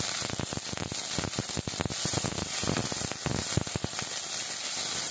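Chopped onion and green chillies sizzling in hot oil in a steel pan, with many small crackles, as a silicone spatula stirs them.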